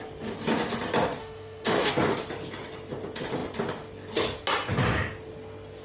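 Kitchen utensils clinking and knocking as metal cutlery is picked up and handled, with several separate clatters over the first five seconds and a faint steady hum underneath.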